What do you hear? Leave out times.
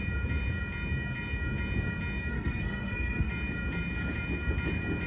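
Freight train cars rolling past on the rails.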